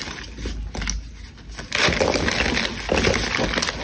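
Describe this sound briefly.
Reformed chalk and school chalk sticks being crushed and crumbled by hand: continuous dry crunching and crumbling, with louder crunches now and then.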